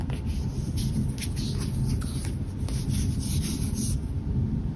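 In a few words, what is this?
hands handling watch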